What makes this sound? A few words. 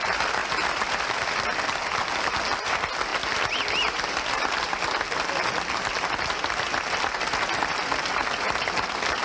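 audience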